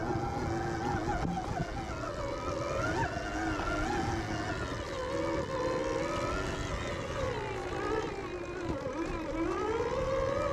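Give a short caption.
Electric dirt bike's motor whining as it rides a bumpy trail, the pitch rising and falling with speed and throttle, over a rough rumble of tyres and wind. A few small knocks from the bike going over bumps.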